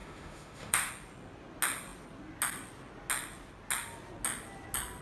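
Ping-pong ball hitting a hard tile floor: about eight sharp taps, each with a short ring, coming gradually closer together.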